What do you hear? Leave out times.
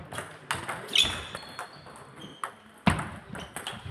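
Table tennis rally: the celluloid-type ball clicks sharply and unevenly off the rubber bats and the table top, with a few short high squeaks among the hits. Voices murmur through the hall behind.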